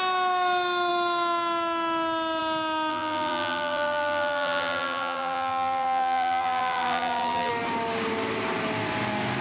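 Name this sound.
siren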